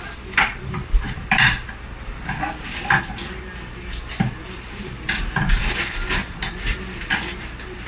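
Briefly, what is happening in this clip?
Irregular light metallic clicks and taps of a small screwdriver knocking against the wooden leg of a bar stool.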